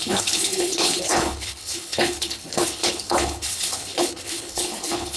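Curry leaves, urad dal and garlic sizzling in hot coconut oil in a metal kadai, while a metal spatula stirs and scrapes against the pan in irregular clinking strokes.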